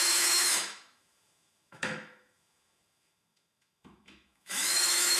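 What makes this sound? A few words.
drill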